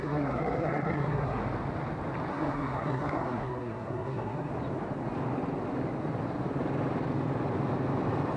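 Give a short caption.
Steady street-traffic noise with the low, even hum of a running vehicle engine.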